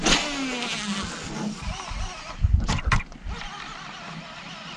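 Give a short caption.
Baitcasting reel's spool whirring during a cast.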